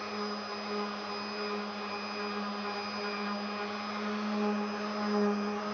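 Electric random orbital sander running steadily against a pallet-wood tabletop, sanding down wood filler. The motor holds one even pitch, with the rasp of the pad on the wood.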